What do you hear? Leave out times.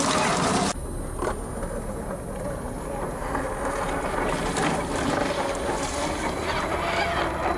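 Tamiya CC-01 RC crawler truck with a 55-turn brushed motor driving over dirt and dry brush: the motor and gear drive whirring with tyres and branches crunching.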